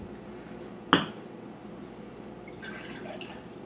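Beer being poured from a glass bottle into a drinking glass, a faint liquid trickle and splash.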